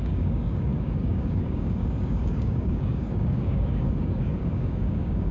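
Passenger aircraft cabin noise on approach to landing: a steady low rumble of engines and rushing air heard from inside the cabin, with a faint steady hum above it.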